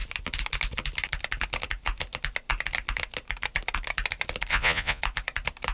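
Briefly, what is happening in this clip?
Fast typing on a GAS67 mechanical keyboard, a dense run of key clacks, heard on several different builds in turn. These include Gazzew U4T switches under SA ABS keycaps, Gazzew Bobagum switches under o-ringed PBT keycaps, and a stock build with Akko Starfish switches.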